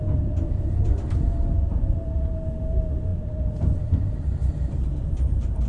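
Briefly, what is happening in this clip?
Onboard running noise of a JR West 287 series electric limited express train: a steady low rumble with irregular clicks from the wheels on the track, slowing as it pulls into a station, with a faint falling whine as it brakes.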